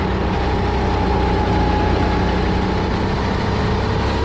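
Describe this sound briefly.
Honda GX270 single-cylinder four-stroke engine of a Sodi RT10 rental kart running hard under throttle, its revs climbing and falling several times as it accelerates and eases off.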